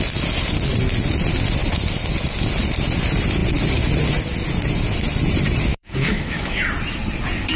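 Pumpkin-flower fritters sizzling as they shallow-fry in oil in a steel wok, a steady hiss. The sound drops out briefly about five and a half seconds in, then goes on more quietly.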